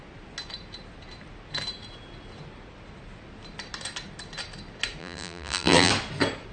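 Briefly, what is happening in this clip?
Screwdriver working on a small motor unit taken from a microwave oven, with small clicks and the clink and clatter of metal screws and parts on a desk.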